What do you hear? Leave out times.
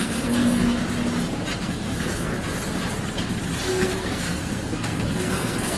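Freight cars rolling slowly during shunting, with a steady rumble and rattle of wheels on rail.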